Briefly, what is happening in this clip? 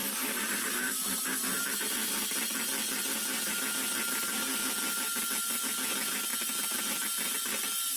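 Electric mixer running steadily, whipping liquid cream toward a firmer consistency.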